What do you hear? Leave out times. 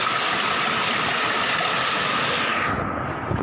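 Shallow stream rushing over rocks, a steady loud wash of running water, with a faint steady high tone running under it.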